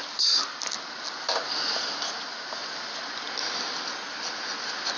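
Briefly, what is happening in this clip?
Brake pads and their metal retainer clips clinking and scraping against the caliper bracket as the new pads are test-fitted, dry before greasing.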